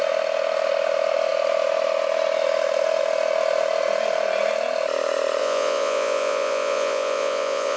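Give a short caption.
Portable 12-volt tire inflator's compressor running steadily, pumping air into a car tire through a hose screwed onto the valve stem; a loud, even buzzing hum.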